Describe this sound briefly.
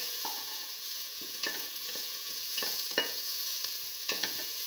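Chopped tomato and shallots sizzling in hot oil in a metal pan while being stirred, the utensil clicking and scraping against the pan again and again.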